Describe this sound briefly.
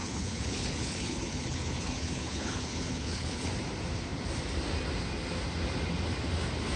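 CSX freight train's multi-level autorack cars rolling past close by: a loud, steady rumble of steel wheels on the rails, heaviest in the deep low end.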